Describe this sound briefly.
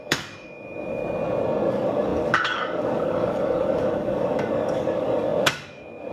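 Hand hammer striking a steel drift driven into the hot eye of a hatchet head on a swage block.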